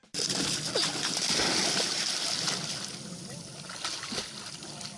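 Water splashing and sloshing as a dog swims in a river. It starts suddenly, is loudest for the first two seconds or so, then settles to a lower level.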